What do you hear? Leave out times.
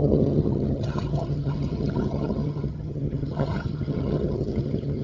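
Wind buffeting the microphone over open water, a steady low rumble, with three faint short sounds spread through it.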